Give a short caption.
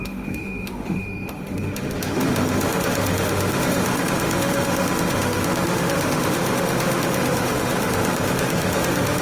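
Multi-needle embroidery machine stitching lettering: a fast, steady mechanical needle clatter.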